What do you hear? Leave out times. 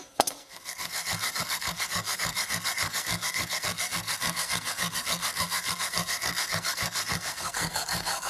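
Hand abrasion of the rusty steel on an old switchblade knife: fast, even back-and-forth scraping strokes, kept up for long stretches.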